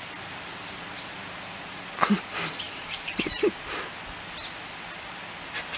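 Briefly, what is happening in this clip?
Small birds chirping on and off over a faint steady hiss.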